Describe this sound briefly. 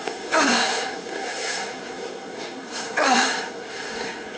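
A boy's breathing.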